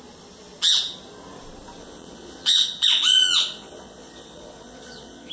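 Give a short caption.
Chalk-browed mockingbird giving short, rough calls.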